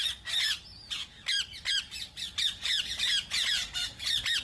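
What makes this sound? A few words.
parakeet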